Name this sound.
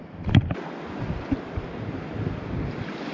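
waves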